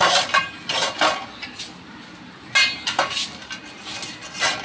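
Pastry brush spreading oil inside an aluminium cake tin, with a scatter of light clinks and knocks as the brush and tin strike each other at irregular moments; the sharpest knock comes a little past halfway.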